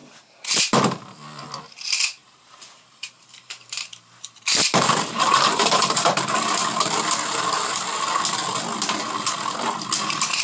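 Two Beyblade Burst tops, Z Achilles and Wonder Valtryek, are ripped into a plastic Rail Rush stadium with a sudden loud launch about four and a half seconds in, after a few short scrapes. Then the tops spin with a steady whirr on the plastic floor, with many sharp clicks as they knock together and against the stadium.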